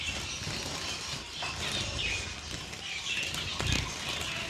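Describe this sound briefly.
Many small caged songbirds chirping and twittering over one another, with wing flutters and light clicks among them.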